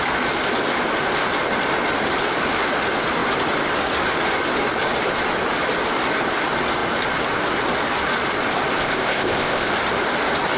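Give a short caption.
Steady rain falling on leafy foliage, an even rushing hiss with scattered ticks of close drops striking leaves.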